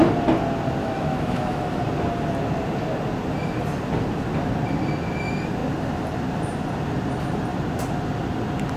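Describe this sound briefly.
313 series electric train running on the rails, heard from the cab.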